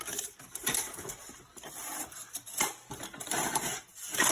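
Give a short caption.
Metal sluice boxes and an external pack frame clattering and knocking as the gear is pulled off the frame and handled.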